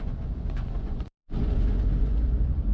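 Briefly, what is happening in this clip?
Car cabin driving sound in slow traffic: a steady low engine and road rumble with scattered light ticks.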